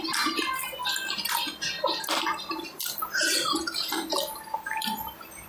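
Close-miked wet mouth sounds of eating: lip smacks, tongue clicks and finger-licking, coming as a quick run of short clicks and smacks, the loudest about two seconds in.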